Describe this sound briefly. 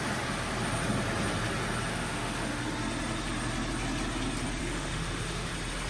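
Tractor engine running steadily under load with the working potato harvester alongside, heard from inside the tractor cab as a steady mechanical drone.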